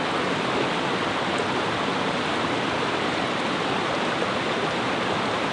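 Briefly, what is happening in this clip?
Steady rushing of a mountain river's flowing water, an even noise with no breaks.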